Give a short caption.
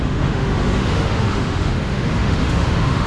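Busy city street traffic: a steady rumble of car and motorbike engines with no break.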